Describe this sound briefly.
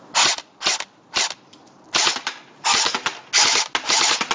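Full-metal M4 airsoft electric gun firing, battery-powered.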